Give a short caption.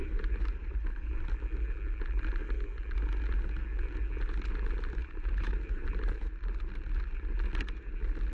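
Mountain bike ridden fast down a forest singletrack: a constant low rumble of wind buffeting and trail vibration, with tyres on dirt and gravel and frequent small clicks and rattles from the bike over bumps.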